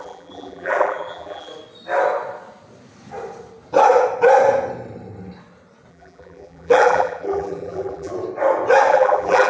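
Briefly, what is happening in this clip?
Shelter dogs in nearby kennels barking over and over, in quick runs of barks with short pauses in between.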